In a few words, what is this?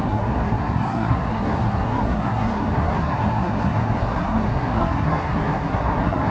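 train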